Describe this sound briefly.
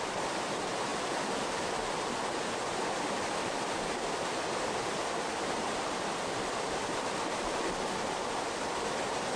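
Small river cascades pouring steadily over rocks into a pool: a continuous, even rush of falling and flowing water.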